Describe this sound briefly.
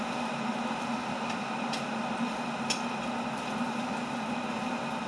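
Egg cooking in a pot with a steady sizzling hiss over a constant mechanical hum.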